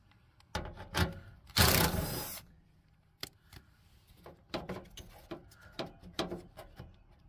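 Hand handling a Craftsman LT3000 lawn tractor's gear shift lever in its plastic shift plate: irregular clicks and knocks of plastic and metal. A loud scraping rustle lasting under a second comes about one and a half seconds in.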